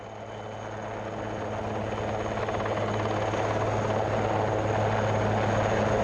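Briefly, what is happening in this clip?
Military helicopter hovering.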